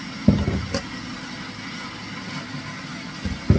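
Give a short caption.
Electric grating machine running while pumpkin is grated, its motor whine dipping in pitch and recovering several times as pieces are pressed into the blade.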